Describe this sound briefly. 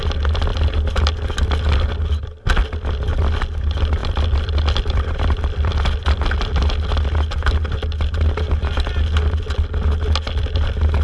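Wind buffeting the microphone of a mountain bike's camera on a fast ride down a dirt trail, with the bike and tyres clattering over rough ground.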